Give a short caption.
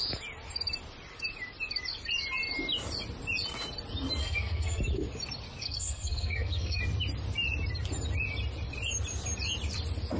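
Small birds chirping in quick, repeated calls, with a few sharp knocks.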